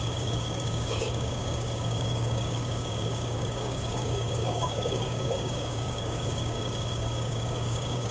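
Steady low machine hum with a faint high whine over it, running evenly and stopping abruptly at the end.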